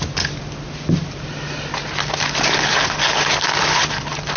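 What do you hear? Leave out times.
Hands rustling through a fabric gear pouch and pulling out a small spiral notepad, with scattered small clicks.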